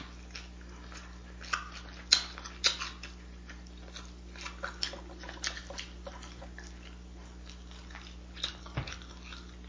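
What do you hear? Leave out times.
A person eating king crab close to the microphone: irregular wet bites, smacks and crunchy clicks of chewing crab meat.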